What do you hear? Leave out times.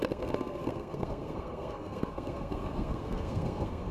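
Road bike rolling fast on concrete in a group of riders, heard through a bike-mounted action camera: a steady rumble of tyres and wind, broken by frequent sharp clicks and rattles.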